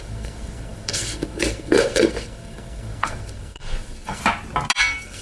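Light clicks and knocks of a plastic canister being handled and its lid opened, loudest about two seconds in, with a brief rapid rattle of clicks near the end.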